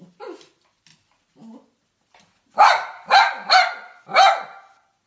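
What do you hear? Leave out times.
Small fluffy dog barking.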